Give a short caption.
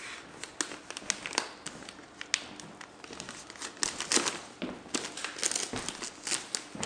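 Gift wrapping paper crinkling and tearing as a small child picks at and unwraps a present.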